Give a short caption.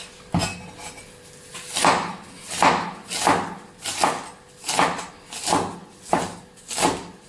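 Cleaver chopping a Chinese green onion into small pieces on a wooden cutting board. A few scattered knocks come first.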